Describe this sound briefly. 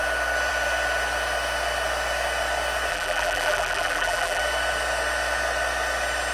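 Handheld embossing heat tool blowing steadily, a rush of hot air with a steady whine from its fan motor, as it melts embossing powder on stamped cardstock.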